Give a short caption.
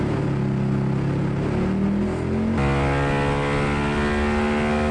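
Yamaha R15 single-cylinder engine with an Akrapovic exhaust running on a motorcycle dyno.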